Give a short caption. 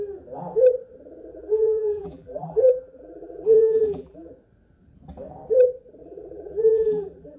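Barbary dove (domestic ringneck dove, 'puter') cooing over and over in its bowing 'manggung' display.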